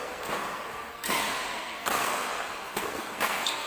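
Badminton racquets striking the shuttlecock during a rally: three sharp hits, the last two about a second and a half apart, each ringing on in the hall's echo.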